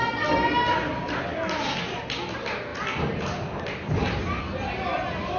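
Several people's voices talking in the background, with a few short thuds and taps in between.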